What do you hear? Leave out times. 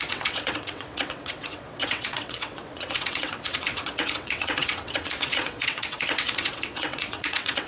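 Steady fast typing on mechanical keyboards.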